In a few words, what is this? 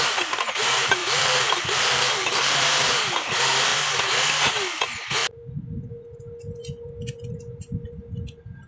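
angle grinder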